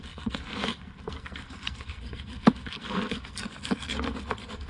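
Fillet knife cutting along the back of a scaled sheepshead on a plastic cutting board: irregular crackling and scraping ticks as the blade works through the scales and skin, with one sharper click about halfway through.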